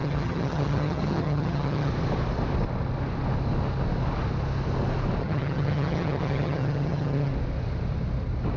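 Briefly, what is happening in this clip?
ATV engine running steadily under way.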